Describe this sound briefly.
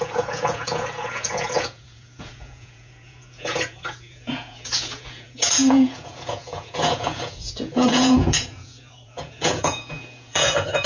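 Liquid poured from a pot through a stainless steel canning funnel into glass mason jars of dry lentils and beans, in three stretches, filling them to headspace for pressure canning. Between the pours come sharp metal clanks and clinks as the pot and funnel knock against the jar rims.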